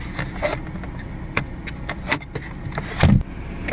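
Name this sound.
car interior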